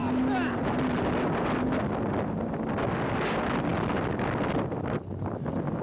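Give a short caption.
Polaris RZR 900 side-by-side's twin-cylinder engine running hard, its pitch rising and falling with the throttle as it drives over a dirt track, with heavy wind on the microphone.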